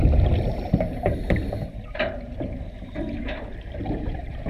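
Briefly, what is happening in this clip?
Muffled underwater sound picked up by a camera in its waterproof housing: water surging and gurgling in uneven swells.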